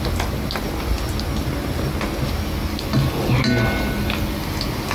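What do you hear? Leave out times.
Pork belly deep-frying in a pot of oil, crackling and popping steadily.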